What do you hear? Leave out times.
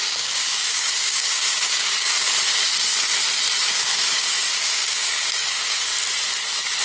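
Strips of bacon sizzling and frying in a steel skillet over the wood-burning Firebox folding stove, a dense steady hiss of spitting fat.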